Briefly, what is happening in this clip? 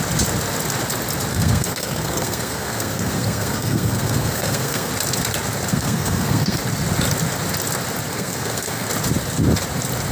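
Heavy rain pouring down, with close drops striking a surface as a dense stream of sharp ticks. A low rumble swells and fades at times underneath.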